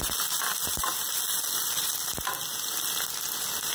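Chopped onion, scallion and garlic sizzling in cooking oil in a nonstick frying pan over a low flame. A plastic spoon stirring them clicks against the pan a few times at the start, again at about one second and once more at about two and a half seconds.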